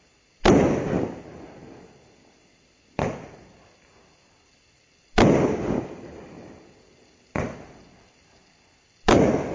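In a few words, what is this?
firework cake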